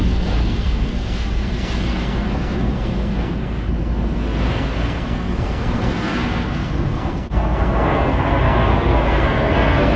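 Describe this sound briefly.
Wind and sea noise.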